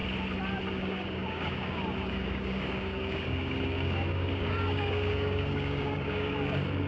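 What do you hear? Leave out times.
Motorboat engine running steadily under way.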